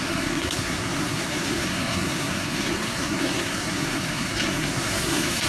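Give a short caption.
Zucchini and bean sprouts frying in a wok.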